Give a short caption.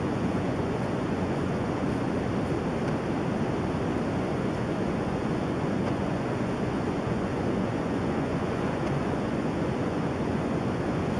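Steady, even hiss of room noise with no distinct knocks or clanks from the pull-up bar.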